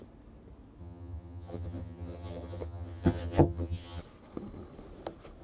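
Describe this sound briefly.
A cardboard lens box handled in the hands: the card rustles and scrapes, with a few sharp knocks.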